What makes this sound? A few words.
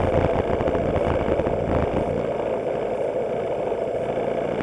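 scooter engine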